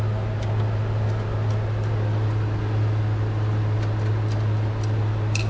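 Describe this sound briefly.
A steady machine hum, a low drone with overtones, with scattered light clicks and clinks of a screwdriver and screws as a refrigeration unit's condenser is unfastened and handled.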